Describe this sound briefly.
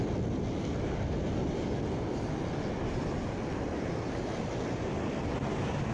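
Surf washing in over the sand in two long surges, with wind on the microphone.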